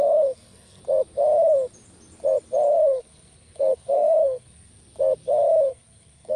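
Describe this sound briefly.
Spotted dove cooing.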